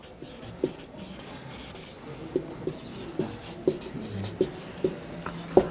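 Marker pen writing on a whiteboard: faint scratching strokes with a string of light ticks as the tip meets the board.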